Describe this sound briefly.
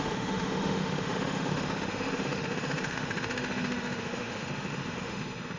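Wilesco toy live-steam engine running at a steady fast pace, turning a line shaft and belt-driven model drill, circular saw and grinding wheel.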